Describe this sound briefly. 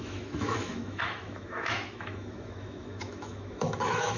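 A metal ladle scraping and clinking against a metal cooking pot while sticky sweet vermicelli is scooped and stirred. The knocks come in scattered clusters.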